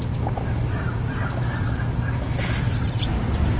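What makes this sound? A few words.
bird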